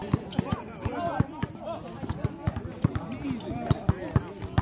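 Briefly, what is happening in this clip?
A basketball being dribbled and bouncing on a hard outdoor court, many sharp bounces throughout, with players' voices calling out over it.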